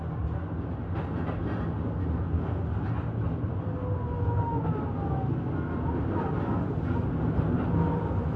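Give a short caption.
Electric commuter train on the Ome Line running along the track: a steady low rumble and hum with occasional clicks of the wheels.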